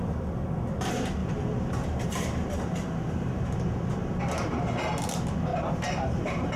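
Kitchen work at the pass: scattered clinks and knocks of utensils against a metal pan and a china plate over a steady low hum, with a couple of knocks about one and two seconds in and a busier run of clatter in the second half.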